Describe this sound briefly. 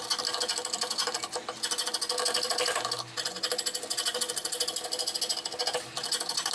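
A Makita trim router runs with a steady, high-pitched whine as it routs out the background of a basswood disc.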